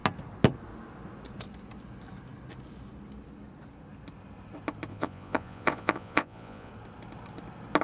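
Light, sharp taps of a small hand-held steel repair pin on windshield glass at a stone chip, struck to make the chip's cracks connect: two taps about half a second in, then a quick run of taps around five to seven seconds and a few more near the end.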